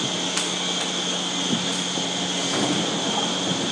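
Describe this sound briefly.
Commuter train noise: a steady hum and rumble with a constant low tone, and a few faint clicks.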